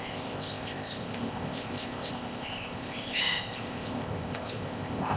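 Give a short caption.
Birds chirping over a steady background hiss.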